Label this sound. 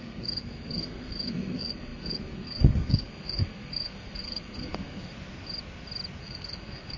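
thunder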